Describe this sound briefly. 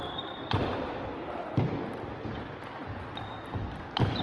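Table tennis ball knocking off paddles and table during a rally, echoing in a large sports hall, with a few short high squeaks between the strokes.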